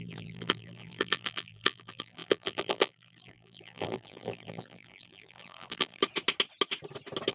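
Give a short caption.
Chickens clucking in several runs of rapid calls.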